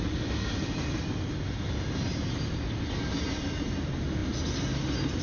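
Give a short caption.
Double-stack intermodal container well cars of a CSX freight train rolling past on the rails: a loud, steady noise of steel wheels on track that does not let up.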